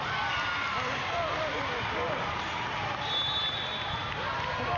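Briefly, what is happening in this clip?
Echoing din of a busy indoor volleyball hall: many overlapping voices and volleyballs bouncing and being struck on the surrounding courts, at a steady level.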